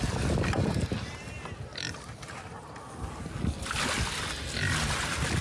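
Pigs grunting in short, irregular bursts, with a brief high chirp about one and a half seconds in.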